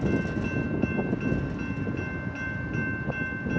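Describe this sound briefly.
Railroad crossing bell ringing steadily over the fading low rumble of a receding freight train.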